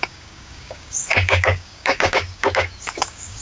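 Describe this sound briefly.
Hatchet chopping and tapping on wood, in quick runs of sharp knocks with short pauses between.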